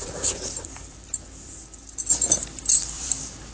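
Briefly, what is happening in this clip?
Handling noise of a phone carried against the body.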